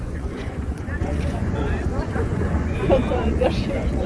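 Steady low rumble of wind buffeting the microphone outdoors, with faint voices in the background.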